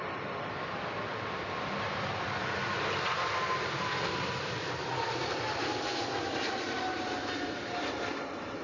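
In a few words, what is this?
airplane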